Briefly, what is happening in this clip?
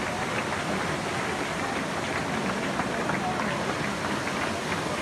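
Indoor pyrotechnic waterfall and floor spark fountains hissing steadily, with many small crackles, and people's voices underneath.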